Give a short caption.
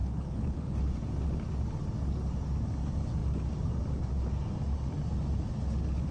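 Cabin noise of an ETR470 electric tilting train running at speed: a steady rumble of wheels on track.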